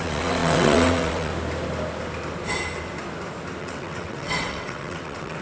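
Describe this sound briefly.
A passing motor vehicle.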